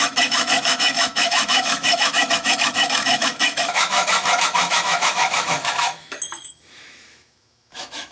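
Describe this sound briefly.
A hacksaw cutting through thin sheet steel in rapid back-and-forth strokes, and the steel rings under the blade.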